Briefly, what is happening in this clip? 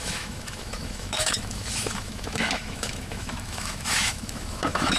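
A metal wire strainer and spoon clinking and scraping against a stainless steel tray as pieces of braised pork are set down on it, in a few scattered knocks.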